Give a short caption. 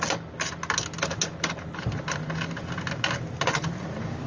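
Ratchet spanner clicking in quick irregular runs, with metal tools clinking, as bolts on a ride-on mower's frame and transaxle are undone.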